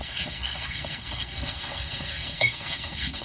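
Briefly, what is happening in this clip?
Foam ink blending tool rubbed over paper, a steady soft scrubbing as distress ink is worked in to age the paper.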